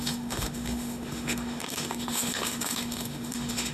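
Paper envelope being handled and its flap worked open by hand: soft scattered crinkles and rustles, thickest around the middle. A faint steady hum runs underneath.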